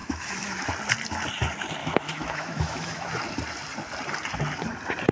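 Water splashing irregularly as people swim and kick in a pond, with scattered sharp splashes.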